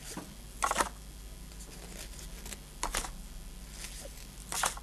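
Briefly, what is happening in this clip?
Pokémon trading cards handled with gloved hands, slid one at a time from the front to the back of a small stack.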